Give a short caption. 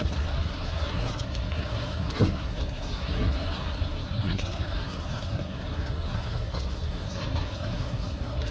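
Water lapping and trickling against a fibreglass bass boat's hull, with small splashes and ticks, over a steady low hum.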